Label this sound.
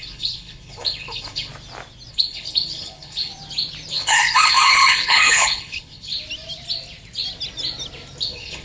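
junglefowl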